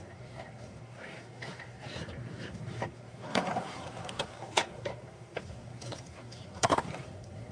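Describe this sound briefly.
Irregular light knocks, clinks and scraping as rubber hydraulic hoses are pulled through an RV's underside and handled against the metal frame and exhaust pipes.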